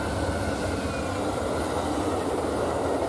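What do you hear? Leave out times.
Freight train passing.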